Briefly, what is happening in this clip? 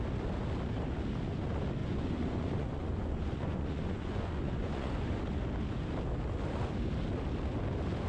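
Steady rumble and rushing road noise of a car driving on wet roads, even throughout with no breaks or distinct events.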